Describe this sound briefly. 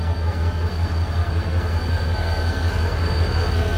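Two helper diesel locomotives running hard at the rear of a freight train, pushing it up a grade. Their engines make a steady low drone that builds as they pass close by.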